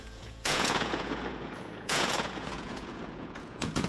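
Two loud shotgun shots about a second and a half apart, each trailing off in echo, followed near the end by a few fainter sharp cracks.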